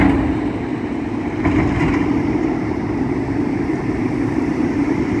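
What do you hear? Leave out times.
Mack LEU garbage truck's engine running and revving up and back down several times as its Heil Curotto-Can arm works, lifting a cart overhead.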